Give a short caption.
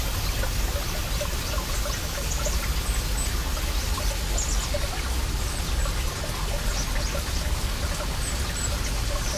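Small mountain stream trickling over granite rocks, with cicadas buzzing high and steady and a few short bird chirps.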